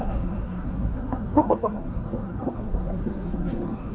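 Backyard hens clucking softly, with a quick run of three or four clucks about one and a half seconds in, amid faint pecking clicks as they peck at a carved pumpkin.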